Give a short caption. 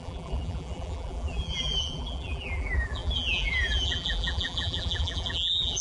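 Wild songbirds singing and chirping.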